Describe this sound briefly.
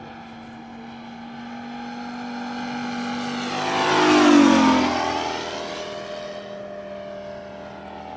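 Moki 180 four-stroke radial engine of a quarter-scale RC Yak-11 model running in flight with a steady drone.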